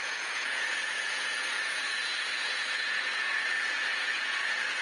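Twin turboprop engines of a de Havilland Canada Twin Otter running as the aircraft taxis: a steady hissing rush with a thin, steady turbine whine.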